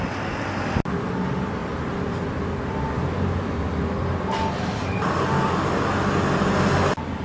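Steady vehicle and road-traffic noise with a low rumble. It changes abruptly twice, about a second in and again late on.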